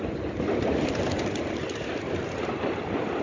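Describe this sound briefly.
Wind buffeting the microphone, a steady noisy rumble with irregular low thumps.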